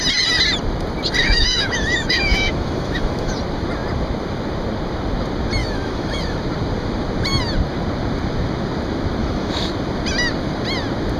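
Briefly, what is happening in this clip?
A flock of laughing gulls calling as they hover and squabble over thrown food.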